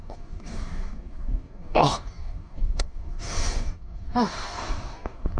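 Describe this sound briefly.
Wind buffeting the microphone in a steady low rumble.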